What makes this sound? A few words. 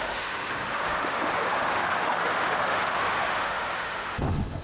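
pouring water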